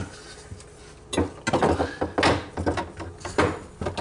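Refrigerator shelf with a plastic frame being fitted back onto its rails inside the fridge: a series of about half a dozen sharp plastic knocks and clicks, the loudest about two and a half seconds in.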